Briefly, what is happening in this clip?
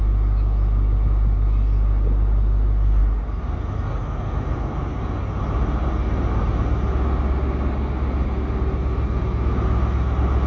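Diesel train at a station, engines running.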